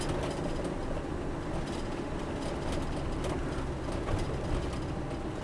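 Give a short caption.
Motorhome's engine and road noise heard from inside the cab while driving slowly: a steady hum with faint irregular clicks.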